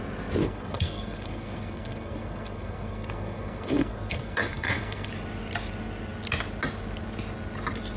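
Cutlery clicking and clinking against a dish as a small child eats spaghetti. The short knocks are irregular, with a quick run of several about four to five seconds in and a few more a couple of seconds later.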